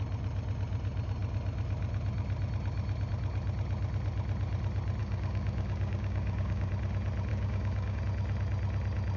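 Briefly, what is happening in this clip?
Beko front-loading washing machine on a high-speed spin with an unbalanced load: a loud, steady deep hum from the drum and motor that pulses rapidly, with a faint high motor whine creeping slowly up in pitch.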